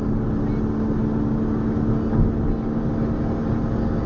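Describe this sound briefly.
Porsche Cayman cruising at expressway speed, heard inside the cabin: a steady engine drone over tyre and road noise.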